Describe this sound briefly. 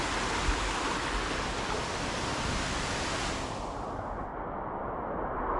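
Rushing water at a water slide.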